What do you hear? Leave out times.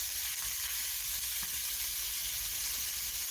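Sliced pork frying in hot oil in a stainless steel pan.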